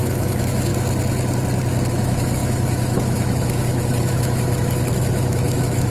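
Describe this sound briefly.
Kubota tractor's diesel engine running steadily as the power source for pulling heavy copper cable through a stripping jig.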